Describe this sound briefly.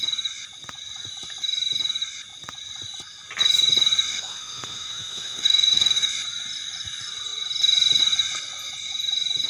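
Crickets chirping.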